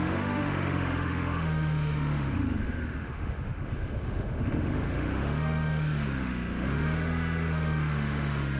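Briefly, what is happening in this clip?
Kawasaki KVF 750 Brute Force ATV's V-twin engine revving up and down over and over as the quad is ridden through mud and standing water.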